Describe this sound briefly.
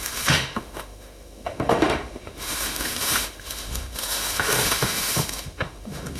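A paper box being opened and a clear plastic bag crinkling and rustling as wooden salad servers are unwrapped, with several sharp clicks and taps among the rustling.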